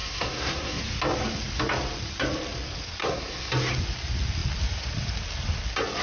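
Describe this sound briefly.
Apples sizzling gently on a Blackstone steel flat-top griddle over medium-low heat.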